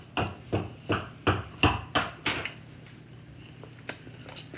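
Open-mouthed chewing of a sticky Rice Krispies treat, the lips smacking in an even rhythm of about three times a second. The smacking stops about two and a half seconds in, and a few faint clicks come near the end.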